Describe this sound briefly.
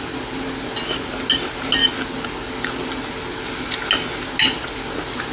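Metal cutlery clinking against a dinner plate, a few sharp clinks with a brief ring.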